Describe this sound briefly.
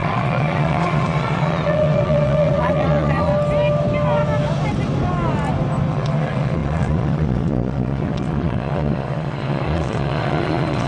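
Boeing KC-135 Stratotanker flying a low, slow pass overhead.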